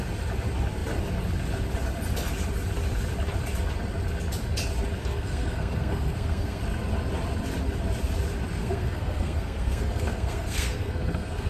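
Salon hood hair steamer running with a steady low hum.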